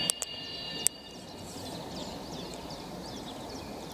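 A few sharp clicks in the first second, then small birds chirping over a steady low outdoor hum.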